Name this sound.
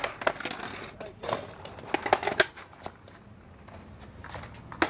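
skateboard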